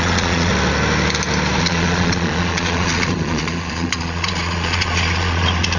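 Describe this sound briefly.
John Deere 3040 tractor's diesel engine running at a steady hum while it pulls a PZ Haybob hay turner. The turner's spinning tines rattle and crackle through the dry hay as they toss it.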